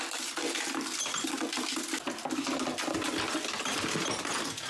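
A disposable plastic bucket liner packed with hardened thin-set mortar being worked loose and pulled out of a plastic bucket. The plastic crackles and crinkles densely, with a steady low rubbing tone of plastic sliding against plastic underneath.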